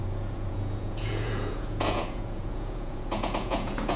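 Two short, sharp breaths from a lifter straining under a 67.5 kg back-pressure wrist lift on a single-pulley cable machine. Near the end comes a quick run of metallic clinks and rattles from the machine's weight plates and cable.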